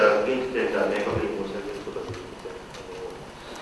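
A man speaking into a handheld microphone, his speech thinning out into a pause about halfway through.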